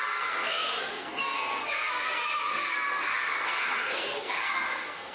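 A crowd of children shouting and cheering, many high voices overlapping at once.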